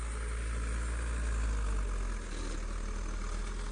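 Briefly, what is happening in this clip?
Cat 424B backhoe loader's diesel engine running and rising and falling under load as the loader bucket works the soil.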